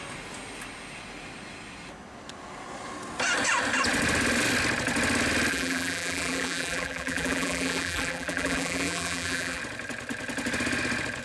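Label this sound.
motorcycle engine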